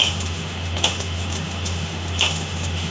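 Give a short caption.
Glass bangles on a wrist clinking now and then as a hand mixes soft dough in a plastic bowl: four or five short, light clinks over a low steady hum.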